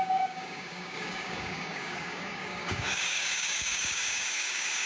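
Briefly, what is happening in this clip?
Steam locomotive at a platform.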